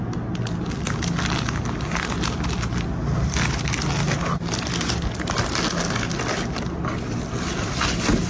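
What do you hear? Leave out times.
Clear plastic sleeve crinkling and rustling as hands slide small paintings and cards into it and fold it over, with many small irregular crackles.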